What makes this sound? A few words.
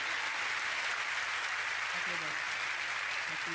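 applause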